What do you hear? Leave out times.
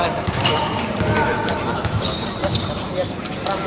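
Basketball shoes squeaking in short, repeated chirps on a hardwood court, with a basketball bouncing and sharp knocks among them, over the chatter of players' voices in a large gym.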